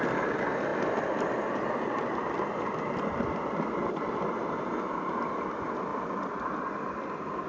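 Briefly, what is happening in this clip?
Model railway diesel multiple unit in British Rail blue running on the layout's track: a steady rumble of wheels on rail with a faint motor whine, fading steadily as the train moves away.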